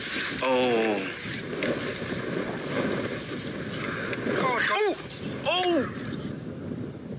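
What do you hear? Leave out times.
A steady low rumble of wind and vehicle, broken by startled human cries.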